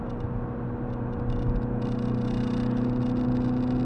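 Car cruising at about 95 km/h, heard from inside the cabin: steady road and tyre noise with a low, even engine hum.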